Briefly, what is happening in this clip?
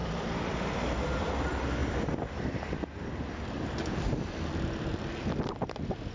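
Wind rushing over the microphone of a handheld camera carried on a moving bicycle, mixed with road traffic, with frequent small clicks and knocks from the bike and the camera being handled.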